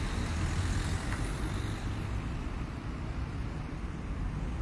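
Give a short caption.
Road traffic around a city roundabout: cars and taxis driving past with engine and tyre noise, swelling and fading as each vehicle goes by.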